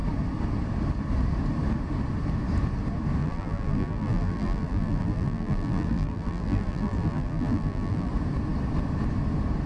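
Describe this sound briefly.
Steady cabin noise inside a Boeing 747-400 on approach to land: a loud, even low rumble of the engines and the air rushing past the fuselage, with faint steady whine tones above it.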